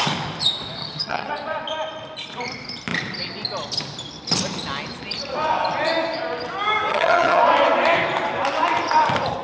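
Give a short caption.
A basketball bouncing on a hardwood gym floor in irregular sharp knocks, under players' voices calling out across the gym.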